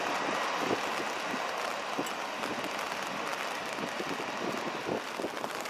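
Jet blast from a Boeing 747 at takeoff power driving rain spray over the microphone: a steady rush of noise spattered with fine droplet crackles, with a louder crackly burst near the end.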